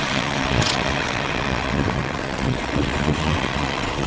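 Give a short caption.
Steady low engine rumble, with a few faint clicks.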